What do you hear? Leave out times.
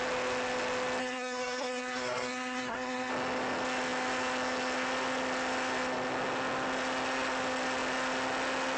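Model airplane's motor and spinning propeller heard from on board: a steady hum with a held tone and many overtones.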